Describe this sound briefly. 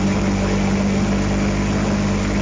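Side-by-side ATV engine running steadily at road speed, holding one even pitch with a low rumble beneath.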